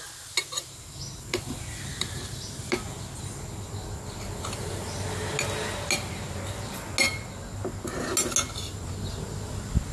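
Metal spoon clinking against a plate as rice is dished up: scattered sharp clinks, some in quick pairs, the loudest about two-thirds of the way through.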